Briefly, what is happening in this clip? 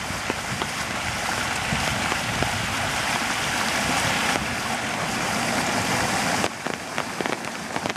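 Floodwater rushing in a steady, unpitched stream while rain falls.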